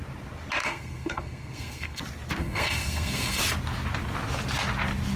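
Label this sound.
paper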